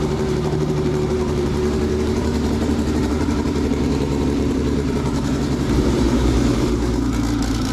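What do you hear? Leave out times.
Homemade 3-liter turbocharged sheet-metal engine running steadily.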